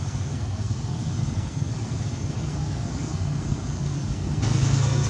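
Steady low outdoor rumble that grows brighter and a little louder about four and a half seconds in.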